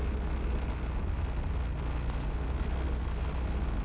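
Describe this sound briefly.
Motorbike engine running at a steady pace while it is ridden, a constant low hum.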